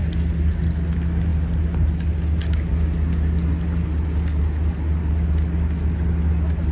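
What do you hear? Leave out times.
Boat engine running with a steady low hum.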